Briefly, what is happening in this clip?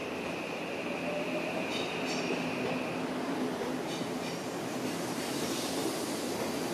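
Odakyu electric commuter train moving along the platform, its steady rumble growing a little louder.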